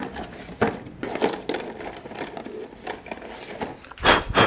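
Small clicking and rattling of handled objects, like chalk sticks knocking together in a box as someone picks out a piece of coloured chalk, with two louder scuffs near the end.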